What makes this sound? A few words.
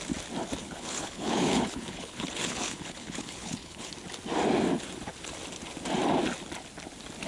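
black bear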